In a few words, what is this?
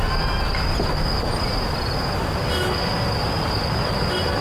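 cricket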